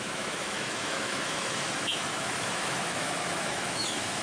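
Street traffic of motor scooters and cars passing close by, a steady wash of engine and road noise. A brief click comes about two seconds in, and a short high falling chirp near the end.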